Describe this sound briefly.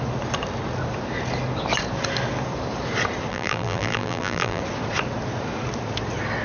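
Casström No 10 Swedish Forest Knife shaving curls down a stick of split wood braced on a stump, making a feather stick.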